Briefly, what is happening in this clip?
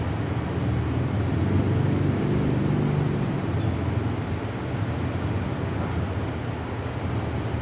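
Street traffic.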